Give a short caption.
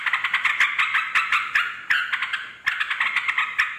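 Yellow-vented bulbul (trucukan) calling noisily.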